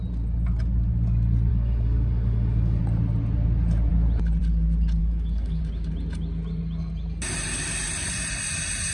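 A steady low hum with faint ticks. About seven and a half seconds in, a gas welding torch flame starts hissing loudly and evenly as it welds a crack in a motorcycle exhaust muffler.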